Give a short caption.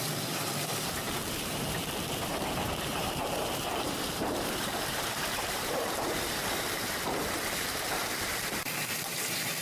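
Bacon sizzling steadily as it fries in a nonstick pan in its own rendered fat, with no oil added.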